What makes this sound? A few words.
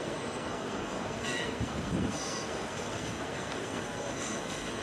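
steam train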